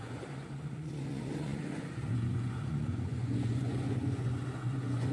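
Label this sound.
engine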